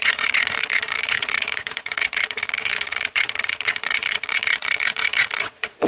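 Fishing reel ratcheting: a rapid, uneven run of clicks that breaks off about five and a half seconds in.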